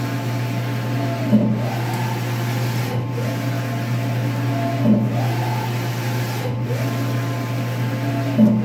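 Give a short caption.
Wide-format inkjet printer with an XP600/DX11 printhead printing: the carriage motor whines up and down in pitch as the head sweeps across.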